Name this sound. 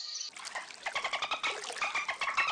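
animal calls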